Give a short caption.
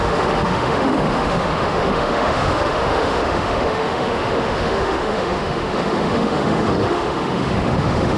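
Sea surf washing and breaking, with wind buffeting the microphone.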